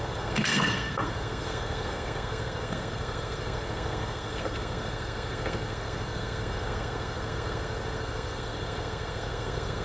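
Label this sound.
brake shoes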